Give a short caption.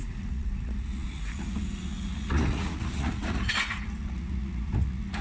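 Dennis Elite 6 bin lorry running, its engine and bin-lift hydraulics making a steady hum that steps up and down in pitch as the Terberg OmniDEL lift works. About six loud clattering bangs break the hum as black wheelie bins are tipped and knocked on the lift and waste drops into the hopper.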